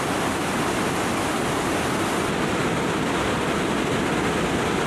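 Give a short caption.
Steady rush of water pouring over small waterfalls and cascades on Multnomah Creek, a dense even hiss, loud and close. Its tone shifts abruptly several times, brighter or duller from one stretch of falling water to the next.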